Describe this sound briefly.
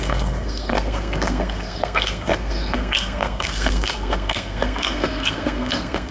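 Close-up eating sounds of a person eating rice and mutton liver curry by hand: wet chewing, mouth smacks and sticky finger clicks as food is mixed and eaten.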